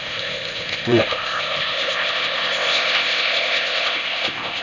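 Onions and vegetables sizzling in oil in a stainless steel pot. The sizzle grows louder about three seconds in as raw chicken pieces go into the pot. A brief voice-like sound is heard about a second in.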